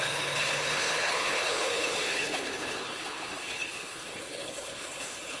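Small handheld power saw cutting a groove in a concrete patio slab along a metal guide bar, a steady grinding whine. About a second in, the cutting stops and the saw's sound dies away over the next couple of seconds.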